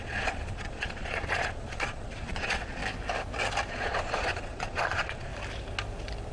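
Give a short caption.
Metal detector beeping over a buried target.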